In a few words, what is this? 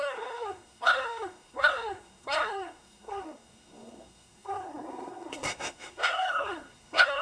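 puppy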